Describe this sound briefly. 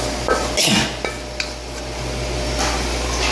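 Wooden spatula scraping and knocking cooked scrambled egg out of a black wok into a ceramic plate.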